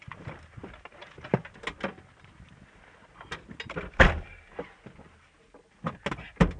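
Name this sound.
car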